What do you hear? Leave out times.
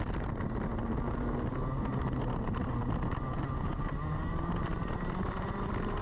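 Racing kart engine running hard at speed on the track, heard close from on board, its revs dipping and climbing again through the corners.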